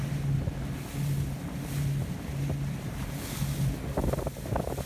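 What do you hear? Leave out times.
Motorboat engine running under way, a steady hum under heavy wind buffeting on the microphone and splashes of water against the boat.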